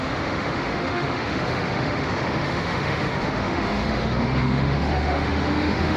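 Road traffic noise from a busy street: a steady wash of passing cars and buses, with a heavy vehicle's engine rumble growing louder from about four seconds in.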